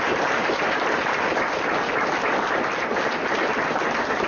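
A roomful of people applauding steadily, with dense overlapping clapping.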